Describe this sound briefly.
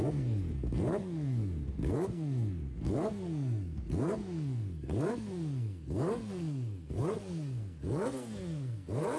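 A 2022 Kawasaki Ninja ZX-10R's inline-four, freshly started, running through a Graves titanium slip-on exhaust.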